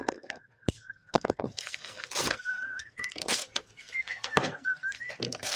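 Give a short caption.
Children's home-made forest soundscape: several whistled notes imitating birds, some gliding up and some falling, over many sharp cracks and snaps like twigs breaking.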